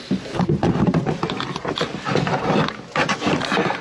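Irregular knocks and rattles of a coiled steel drain-auger cable being handled and pushed into a drain pipe.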